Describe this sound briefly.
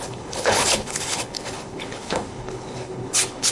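Hands lifting and setting down a plexiglass router template on the wing.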